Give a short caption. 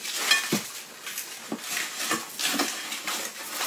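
A glass tart dish being greased by hand with a block of butter: faint, irregular rubbing strokes on the glass.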